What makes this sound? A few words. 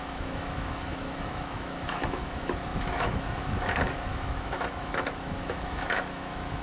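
nut and bolt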